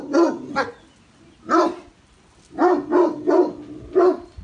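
A dog barking in alarm at a masked stranger: about eight sharp, fairly high-pitched barks in short runs, three quickly at the start, one alone near the middle, then four more in quick succession.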